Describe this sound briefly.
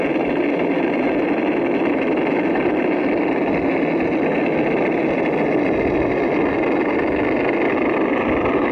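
Radio-controlled scale 4x4 trucks running through muddy water, with a steady engine-like drone.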